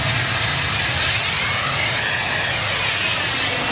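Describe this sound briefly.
Jet engines of a taxiing Boeing 757 airliner at low thrust: a steady rush with a high whine, its tone slowly sweeping as the aircraft moves.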